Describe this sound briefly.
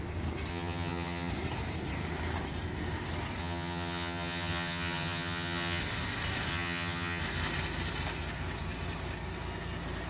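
Sri Lanka Railways Class M9 (Alstom AD32C) diesel-electric locomotive hauling a passenger train past.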